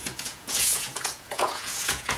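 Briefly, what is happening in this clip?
Bone folder rubbing along the score lines of cardstock to crease the folds, with short paper scrapes and rustles as the card is handled and slid on the mat.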